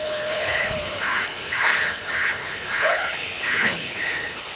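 Crows cawing, a run of about seven harsh caws. For the first second the electric hair clippers hum steadily, then stop.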